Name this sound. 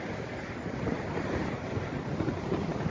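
sailboat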